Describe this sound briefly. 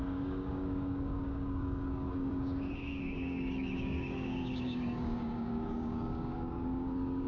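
Go-kart engine running at speed through a lap, its pitch dipping and rising gently through the corners.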